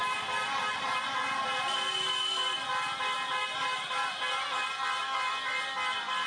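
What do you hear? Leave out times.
Many motorcycle and scooter horns honking together, holding several steady tones at once, over the running of the bikes.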